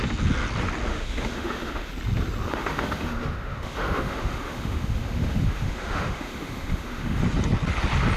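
Mountain bike descending rough dirt singletrack: tyres rumbling over the ground and the bike rattling and knocking over bumps, with wind buffeting the microphone.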